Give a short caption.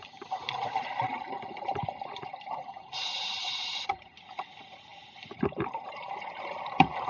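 Scuba regulator breathing heard underwater.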